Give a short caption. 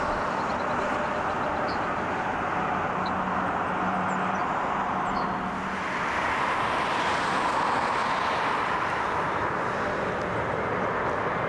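Steady roar of a Lufthansa Airbus A350-900's Rolls-Royce Trent XWB jet engines as the airliner rolls along the runway after landing.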